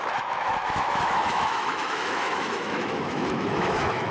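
Jet-engine noise from two Blue Angels F/A-18 Hornets flying low past in tight formation. It is loudest about a second in and eases a little as they move away.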